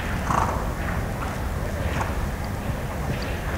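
A horse walking on a sand arena: faint, soft hoofbeats at uneven intervals over a steady low hum.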